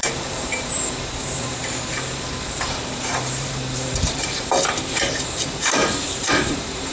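Metal tools and drum-brake parts clinking and clanking as they are handled. About six sharp, ringing metal knocks come over the last four seconds, the loudest about five and a half seconds in.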